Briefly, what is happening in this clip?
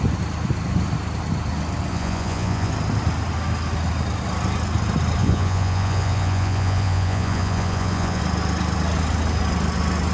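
New Holland T480B tractor's diesel engine running steadily at low revs as the tractor moves slowly.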